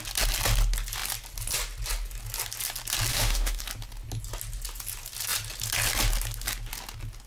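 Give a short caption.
Foil trading-card pack wrappers being torn open and crinkled in the hands, in irregular bursts.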